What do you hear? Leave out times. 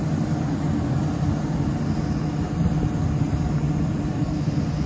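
Bombardier TVR rubber-tyred guided tram: a steady running rumble heard inside the car.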